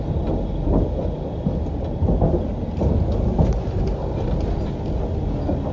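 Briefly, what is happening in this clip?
Car tyres rolling slowly over the wooden plank deck of a steel-truss bridge: a low rumble broken by irregular knocks and clunks from the boards.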